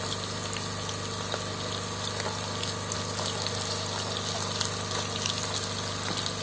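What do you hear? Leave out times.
Food frying in hot oil in a pan: a steady sizzle with scattered crackles and pops.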